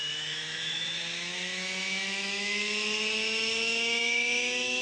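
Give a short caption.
Electric radio-controlled scale helicopter (T-Rex 700 DFC mechanism) spooling up.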